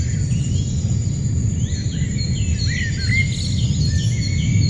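Outdoor bird-and-insect ambience: scattered short bird chirps over a steady high insect drone and a low background rumble.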